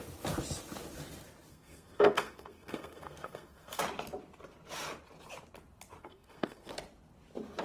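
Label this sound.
hand tool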